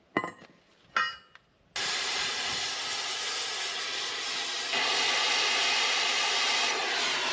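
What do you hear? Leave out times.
Heavy 14-pound sledgehammer striking metal.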